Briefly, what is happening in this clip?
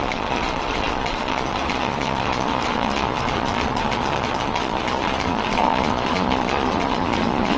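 Freight cars rolling on the rails: wheels rumbling and clacking.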